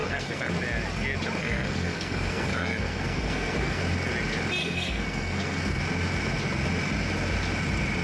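A miniature diesel-powered ride-on train running steadily along its narrow track: a continuous low rumble with a thin, steady high whine on top.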